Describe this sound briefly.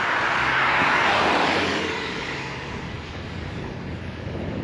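Wind rushing over the microphone and road noise through the open window of a moving pickup truck.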